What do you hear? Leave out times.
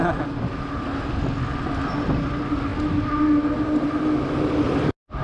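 Wind on a handlebar-mounted camera's microphone and bicycle tyres rolling on asphalt.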